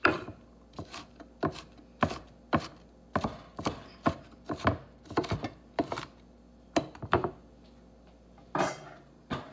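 Kitchen knife chopping onion on a wooden cutting board: sharp, irregular strokes about twice a second, with two longer, noisier strokes near the end.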